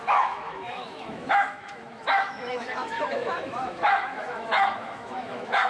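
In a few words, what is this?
dog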